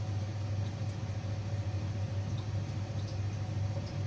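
A steady low mechanical hum over an even background noise, unchanged throughout.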